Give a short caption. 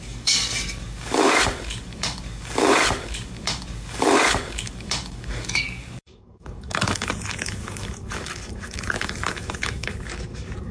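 A hand pressing into a bowl of small foam beads, a dense run of light crunching clicks.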